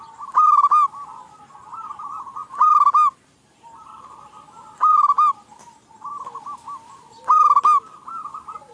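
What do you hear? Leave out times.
Local zebra dove (perkutut) cooing.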